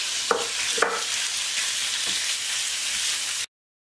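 Minced beef sizzling in hot oil in a non-stick frying pan as a wooden spoon breaks it up and stirs it, with two short knocks of the spoon about half a second and a second in. The sizzle cuts off suddenly near the end.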